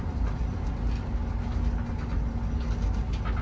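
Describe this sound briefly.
Steady engine and road rumble heard from inside a moving shuttle bus, with a constant low hum and a few faint short squeaks over it.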